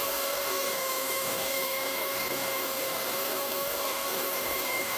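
Milwaukee M18 Fuel cordless chainsaw running at full speed with a steady electric-motor whine. Its Oregon 3/8 low-profile chain is cutting through a log, with a constant rasp of chips.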